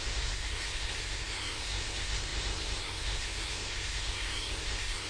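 Loud, steady hiss with a low hum beneath it, electrical noise from the sound system or recording feed, with no other event standing out.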